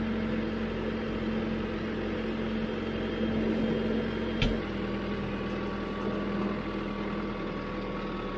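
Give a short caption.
Branson 5220 tractor's diesel engine running steadily as the tractor backs down off a flatbed trailer.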